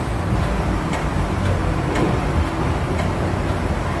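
New Haven antique pendulum wall clock ticking steadily, about one tick a second.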